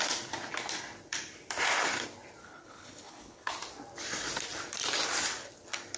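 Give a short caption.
Eating sounds close to the microphone: a chocolate-filled puff-pastry saccottino being chewed and handled.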